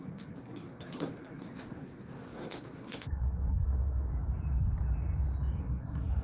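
A few sharp taps and clicks from handling sand-packed steel tubing whose ends are being capped with duct tape. About halfway through they give way to a low steady rumble.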